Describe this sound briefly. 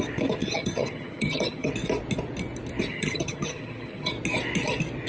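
Fork beating raw eggs in a bowl.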